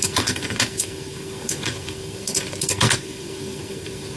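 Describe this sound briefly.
Computer keyboard keys clicking in short irregular bursts of a few keystrokes, with pauses between.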